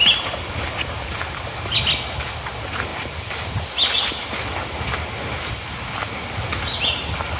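Small birds singing: a few short chirps and fast trills, the longest trill about five and a half seconds in, over a low outdoor rumble with faint scattered ticks.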